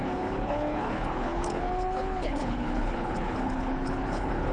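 Police patrol car's engine accelerating hard from inside the cabin, its pitch climbing, then dropping at an upshift about two and a half seconds in before climbing more gently, over a constant road and wind rumble.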